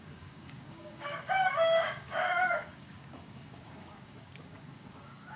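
A rooster crows once, a loud pitched call of about a second and a half in a few linked segments, starting about half a second in.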